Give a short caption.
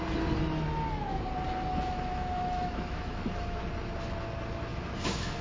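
Turbo whine of a VDL SB200 single-decker bus's diesel engine, heard from inside the saloon over steady engine and road rumble.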